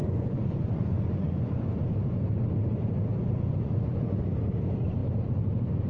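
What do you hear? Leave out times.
Motorcycle and scooter engines in a convoy, running steadily as the riders slow and wait at a red light: an even low engine rumble with traffic around.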